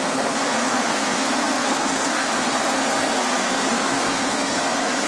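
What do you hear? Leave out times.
Puffed corn snack processing machinery running: a loud, steady, even hiss-like machine noise from the extruder line, with a faint steady whine running through it.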